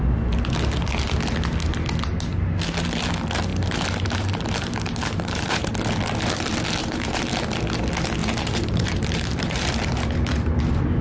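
Thin clear plastic bag crinkling and crackling as hands open it and pull out a sandwich roll: a dense run of crackles with a short pause about two seconds in, over a steady low background hum.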